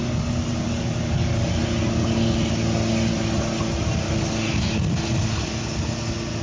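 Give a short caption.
Engine of a modified off-road 4x4 on big mud tyres revving hard several times, its pitch rising and falling with each blip of the throttle.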